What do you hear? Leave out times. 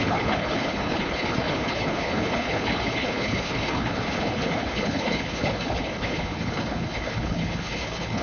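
Engine-driven wood chipper running steadily.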